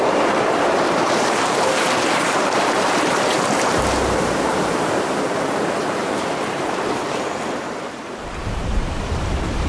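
Sea surf washing up over sand, a wave swelling and draining back about one and a half seconds in. Near the end a low, steady rumble comes in.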